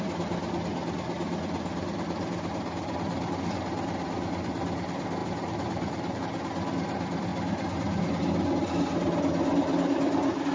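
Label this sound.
cord machine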